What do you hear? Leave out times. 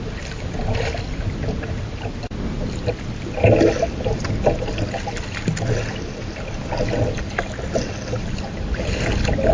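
Water slapping and splashing against a kayak's hull as it moves through choppy water. Irregular louder splashes come through.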